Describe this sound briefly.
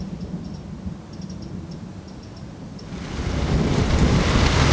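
Low rumbles of thunder.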